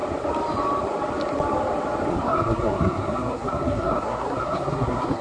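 The azan, the Muslim call to prayer, sung over a mosque loudspeaker in long, slowly wavering held notes. It marks sunset and the moment to break the Ramadan fast.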